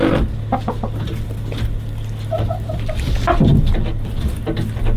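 Chickens clucking softly while they feed on fish scraps, with a run of four short, low notes near the middle and a single thump about three and a half seconds in.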